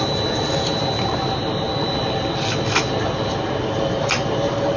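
Eating chicken wings from a takeout box in a plastic bag: a few short clicks and crinkles of handling and eating, the loudest near the end, over a steady background hum.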